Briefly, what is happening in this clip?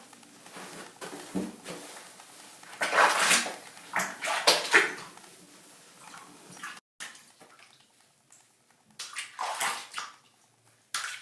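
Bathwater splashing and sloshing in a bathtub in a few short bursts as a wet cat is washed by hand.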